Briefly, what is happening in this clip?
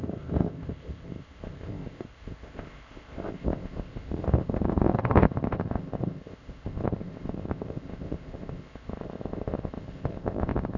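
Wind buffeting the microphone in irregular gusts: a low rumble that rises and falls.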